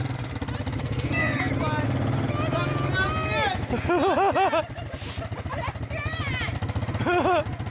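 Four-wheeler (ATV) engine running steadily close by, a low rumble under the whole stretch, with people's voices calling out over it a few times.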